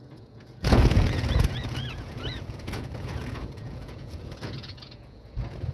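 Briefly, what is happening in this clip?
A flock of caged budgerigars chirping, many short rising-and-falling chirps.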